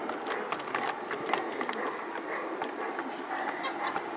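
G gauge garden railway train rolling along its track, heard from a wagon it is pulling: a steady rattling wheel noise with frequent irregular clicks.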